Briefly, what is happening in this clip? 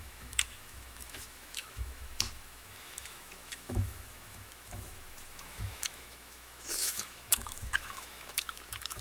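Chewing and biting of tteokbokki rice cakes and fried snacks close to the microphone, in irregular bursts with short pauses and occasional sharp clicks.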